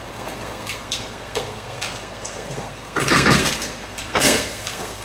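Kitchenware being handled on a countertop: a few light clicks and taps, then two louder clattering scrapes just past halfway and about a second later.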